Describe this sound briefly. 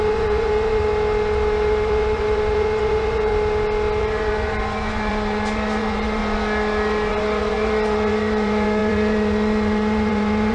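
A 1.5 horsepower Pentair SuperFlo variable-speed pool pump running with a steady motor whine and hum.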